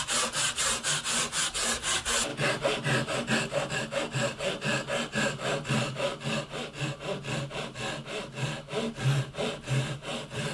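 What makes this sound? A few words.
hand saw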